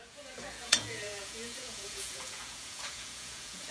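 Egg frying in the hole of a slice of bread in a small nonstick skillet, sizzling steadily, with one sharp click about a second in.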